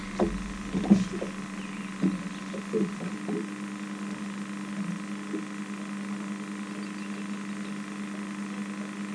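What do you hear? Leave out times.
Boat motor humming steadily while trolling.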